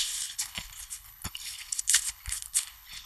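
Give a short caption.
Someone eating chicken fried noodles close to the microphone: chewing, with many short, sharp, irregular clicks and crackles.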